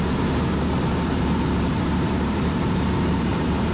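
Semi-truck's diesel engine and road noise droning steadily inside the cab while cruising at highway speed.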